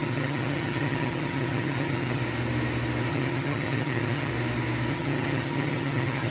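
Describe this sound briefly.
Vintage Sharp Carousel microwave oven running while it heats food: a steady low hum with an even whir, nice and quiet for a microwave.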